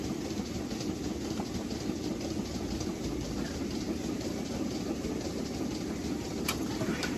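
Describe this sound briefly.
Milking parlour machinery running: a steady noisy hum and hiss from the vacuum milking equipment, with many small clicks and clanks of the clusters and fittings.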